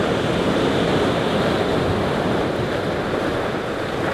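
Sea waves breaking and washing on the shore: a steady rushing surf noise.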